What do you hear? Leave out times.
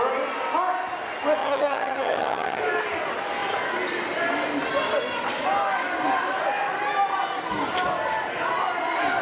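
Basketball game in play: a ball bouncing on the hardwood court under a continuous din of many overlapping crowd voices.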